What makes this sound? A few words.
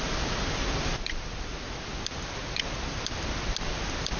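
computer mouse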